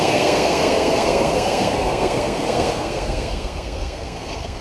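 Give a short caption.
Ocean surf breaking and washing against a lava-rock shoreline.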